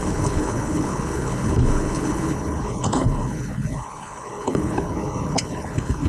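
Flat-blade screwdriver and steel screws on a Union cylinder nightlatch being screwed to a door: a soft knock, then a cluster of sharp metallic clicks about three seconds in and two more single clicks later, over a steady low hiss.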